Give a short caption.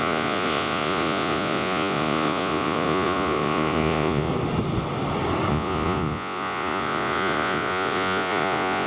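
Boeing 737-500's CFM56-3 jet engines whining steadily as the airliner taxis at low thrust.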